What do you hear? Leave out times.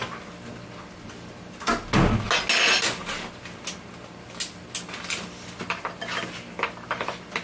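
Eating sounds at a meal of noodles and rice: utensils clicking and clinking against bowls, many small knocks spread through.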